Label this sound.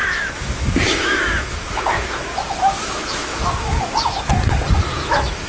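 crow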